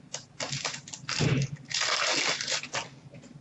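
Upper Deck hockey card pack wrapper crinkling and rustling as it is handled, in short bursts, the longest about two seconds in, with a light tap near the end.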